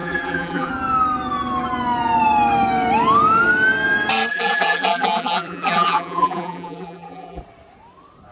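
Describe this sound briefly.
Fire truck siren wailing as the truck approaches.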